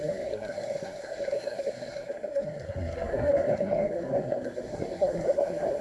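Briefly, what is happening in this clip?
Underwater sound of scuba divers breathing out through their regulators.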